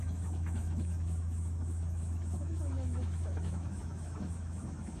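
Cicadas chirring in a high, pulsing rhythm, about two to three pulses a second, over a steady low hum.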